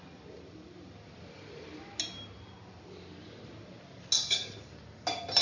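Steel utensils clinking against each other and the paddu pan as oil is dropped from a small steel vessel into the pan's cups: a handful of sharp clinks, sparse at first and closer together near the end, where they are loudest, over a faint low hum.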